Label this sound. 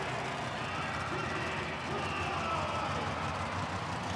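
monster truck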